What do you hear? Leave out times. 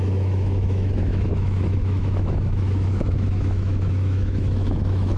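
Truck-mounted borewell drilling rig running steadily with a deep, steady hum, its compressed-air flush blowing water and mud slurry up out of the bore: the well has struck water.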